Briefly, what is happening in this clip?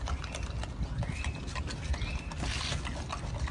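Golden snub-nosed monkey chewing pieces of apple and watermelon up close: a dense run of small crunches and wet clicks over a low steady rumble.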